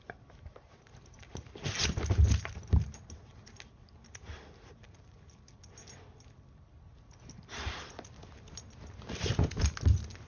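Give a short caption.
A dog's collar tags jangling as it shakes and chews a plush toy, in four or so loud bursts with quieter gaps of small clinks between.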